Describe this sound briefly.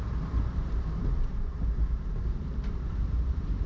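A car driving slowly along rain-wet streets: a steady low rumble from the road and engine, with the hiss of tyres on wet asphalt.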